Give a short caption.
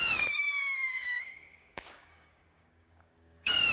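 Two Kingbird Silver Streak whistling rockets going off one after the other.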